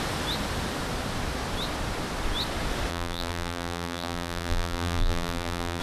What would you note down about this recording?
Tascam DR05 placed on a bench, upwards towards the tall trees by the lake. Very windy day (dead kitten). At the end you can hear a plane approaching Luton.